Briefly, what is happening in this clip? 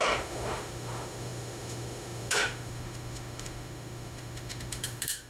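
Handheld HDMI crimp tool being worked on a connector during the pre-termination step, which trims the ribbon cable.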